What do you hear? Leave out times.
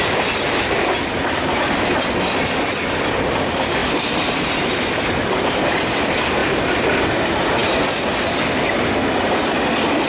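Freight train of open-top hopper cars rolling past close by: a steady rumble and clatter of steel wheels on the rails.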